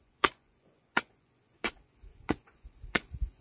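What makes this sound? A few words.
hoe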